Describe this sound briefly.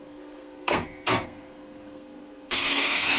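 Power tool grinding metal.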